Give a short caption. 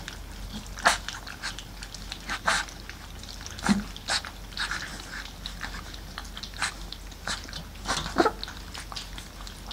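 A litter of puppies eating soft food from stainless steel bowls.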